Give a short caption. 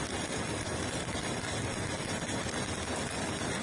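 Stick-welding arc burning on a steel pipe joint.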